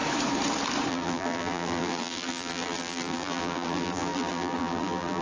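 Paper rustling and a page being turned, with a few light clicks and taps on the table, over a steady low room hum.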